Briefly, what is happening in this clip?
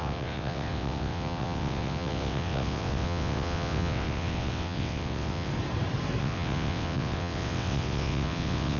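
Dense motorbike and scooter traffic: many small engines running together as a steady rumble, with voices from the surrounding crowd.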